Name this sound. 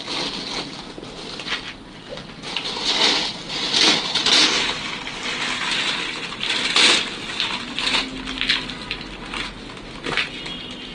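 rubble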